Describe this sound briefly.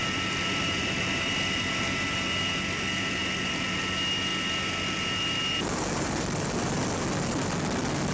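Military rotorcraft heard from inside the cabin by the open rear ramp: steady turbine whine over loud rotor and engine noise.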